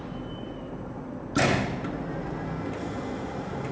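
Hightex 7273PLK computerized pattern sewing machine powering up. It gives a sudden short burst about one and a half seconds in as it cycles up and down through one full sewing revolution, then runs on with a steady hum and a faint high whine.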